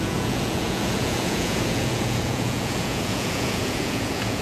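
Ocean surf: a steady, even rush of waves breaking and washing along the shore.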